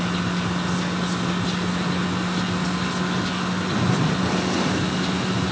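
2020 Honda CB650R inline-four engine running at a steady cruise, a constant hum under heavy wind and road noise picked up by the helmet-mounted camera. The engine note wavers briefly about three and a half seconds in.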